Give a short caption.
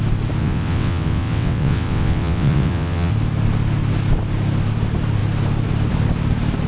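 Motorboat engine running steadily while towing, heard from aboard the boat, with wind buffeting the microphone and the rush of the churning wake.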